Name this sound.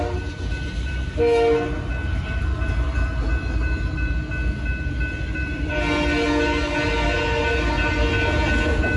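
train horn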